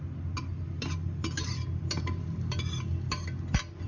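Metal spoon stirring and clinking against a steel pressure cooker while pieces of Amritsari vadi sizzle in hot oil, with a louder knock of the spoon on the pot near the end.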